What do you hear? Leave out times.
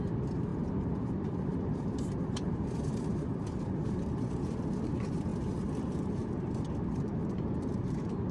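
Steady low roar of an airliner cabin in flight, the engines and rushing air running without change.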